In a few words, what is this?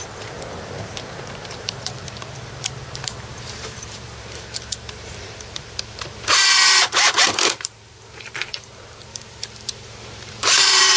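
power drill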